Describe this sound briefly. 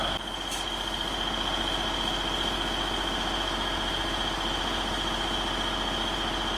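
Diesel engine of an articulating boom lift running steadily while the boom is operated.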